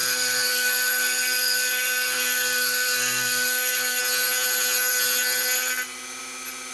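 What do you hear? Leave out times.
Handheld rotary tool with a small diamond burr running at speed, lightly grinding the edge of a port inside a chainsaw cylinder to deburr it. A steady high motor whine with a grinding hiss that swells and fades as the bit touches the metal.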